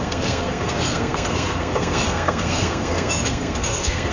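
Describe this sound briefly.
Antique Deutz twin-cylinder slide-valve side-shaft gas engine running steadily.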